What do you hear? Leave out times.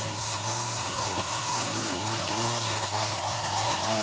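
Backpack brush cutter's small petrol engine running hard, its pitch rising and falling over and over as the throttle is worked while cutting grass and weeds.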